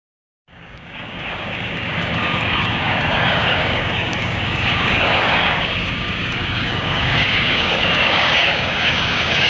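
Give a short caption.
De Havilland Dash 8 turboprop engines and propellers in flight, a steady drone with a strong hiss.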